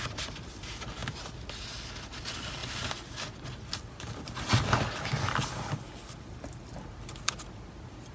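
Paper and cardstock rustling and sliding as the pages and inserts of a handmade junk journal are handled and turned, with a few light taps and ticks; the busiest handling is about halfway through.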